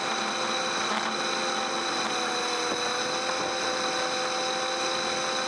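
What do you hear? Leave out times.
Motorcycle engine running at a steady pace while riding, its note drifting slightly and shifting a couple of times, under a constant rush of wind and wet-road noise.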